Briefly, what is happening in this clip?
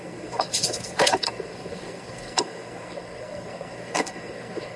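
Irregular sharp clicks and taps, about a dozen.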